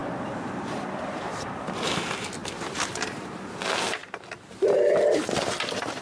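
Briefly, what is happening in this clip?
Street hockey sticks clacking and scraping on pavement in quick, irregular knocks, with children shouting in between.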